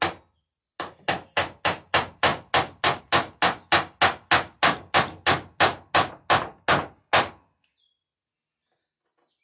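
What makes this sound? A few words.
hammer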